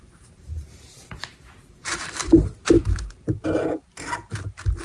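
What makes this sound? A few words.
marker on paper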